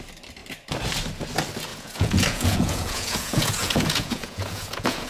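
Corrugated cardboard shipping box being opened and handled by hand: flaps scraping and rustling, with several sharp knocks as the contents are moved.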